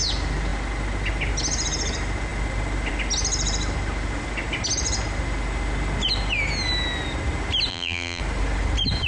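Small songbirds singing and calling: quick high chirping and trilling phrases repeated every second or so, then a run of slurred falling whistles in the second half, over a steady low background rumble.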